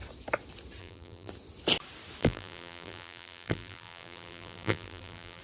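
A long-handled digging tool striking down into clay soil as a pit is dug: a run of short, sharp thuds, one every second or so.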